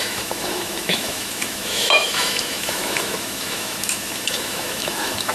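Two people chewing and biting into toast and baked beans, with metal forks clicking against ceramic plates now and then. The loudest is one sharp, ringing clink about two seconds in.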